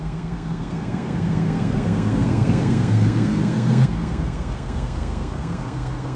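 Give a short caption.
Low rumble of muscle-car engines and exhaust rolling slowly through a parking garage.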